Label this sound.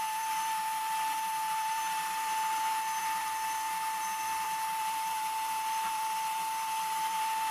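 power tool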